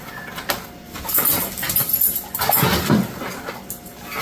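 A pet dog giving a few short sounds while popcorn rustles as it is scooped out of a popcorn machine's cabinet into a paper bag.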